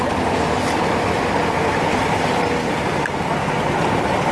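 Boat engine running steadily at low speed, with a few faint clicks.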